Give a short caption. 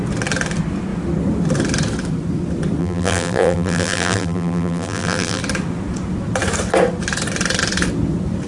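A Java sparrow bathing in a small plastic bath: repeated short bursts of splashing and wing-fluttering in the water, with a few sharp clicks on the plastic in between.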